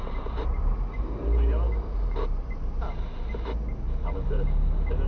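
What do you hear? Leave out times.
Low engine and road rumble heard from inside a car's cabin as it moves slowly in city traffic, with voices talking at times over it.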